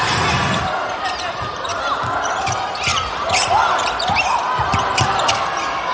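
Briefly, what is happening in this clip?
Basketball bouncing repeatedly on a hardwood court as it is dribbled, with short sneaker squeaks from the players and crowd voices in the arena behind.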